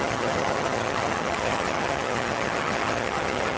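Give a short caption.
Steady rushing hiss of water falling down the walls of the 9/11 Memorial reflecting pool.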